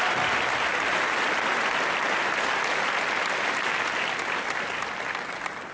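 Audience applauding, with individual claps audible, dying away near the end.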